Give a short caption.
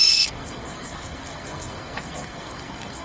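Rainforest insect chorus.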